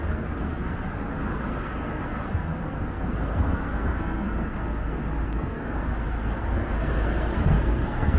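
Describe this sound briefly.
Road traffic on a busy street: cars passing steadily.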